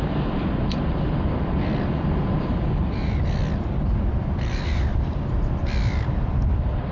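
A crow cawing several times, short harsh calls spaced a second or so apart, over a steady low rumble. A single sharp click about half a second in.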